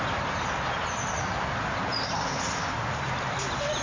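Outdoor background noise, a steady low rumble, with a few faint, short, high bird chirps.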